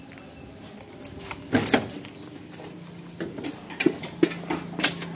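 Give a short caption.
Scattered clicks and clinks of small metal parts being handled.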